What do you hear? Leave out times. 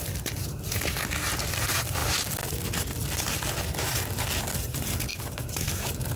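Bare hands crushing and rubbing gritty charcoal lumps and powder on a floor: continuous gritty crunching and rustling, broken by many sharp crackles as lumps snap apart.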